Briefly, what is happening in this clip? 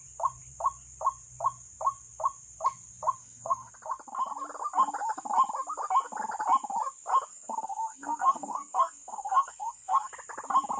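White-breasted waterhens calling.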